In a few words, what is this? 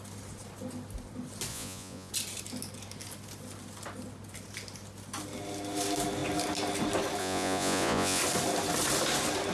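leaves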